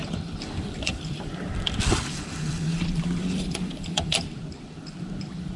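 A few sharp clicks from a baitcasting reel being handled and adjusted, one about a second in and a close pair about four seconds in, the last the loudest, over a faint low hum.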